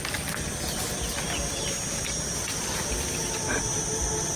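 Steady high-pitched insect drone, with a few scattered short clicks and knocks.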